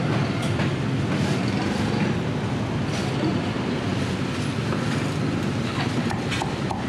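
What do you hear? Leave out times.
Steady street traffic rumble.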